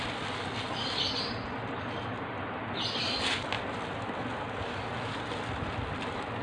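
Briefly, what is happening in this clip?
Thin plastic glove crinkling and rustling as a hand scoops out durian flesh, in several short crinkles over a steady background hiss.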